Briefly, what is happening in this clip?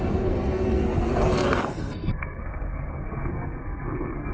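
Wind buffeting the microphone of an outdoor video, a steady rumbling rush.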